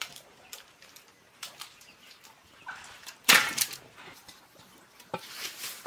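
Scattered rustling and scraping of hand work among garden plants and soil, with one louder hit a little past three seconds in.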